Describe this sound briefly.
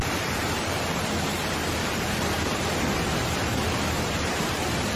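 Steady, even hiss of heavy precipitation falling on a street, with no separate impacts.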